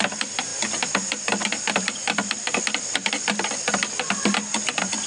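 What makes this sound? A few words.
sprayer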